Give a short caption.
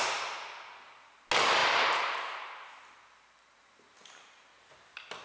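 Plastic door-panel retaining clips popping out of a 2017 Opel Astra K rear door as the panel is pulled off.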